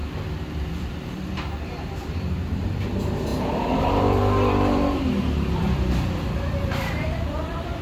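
A motor vehicle engine revs or passes, its pitch rising and then falling, loudest about halfway through, over a steady low hum.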